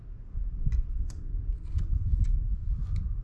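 Light metallic clicks and taps as a hex key and bash guard bolt are worked in behind a mountain bike's chainring, over low rumbling handling noise. The clicks come about five times, and the rumbling rises about half a second in and fades near the end.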